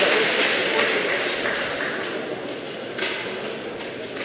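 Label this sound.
applause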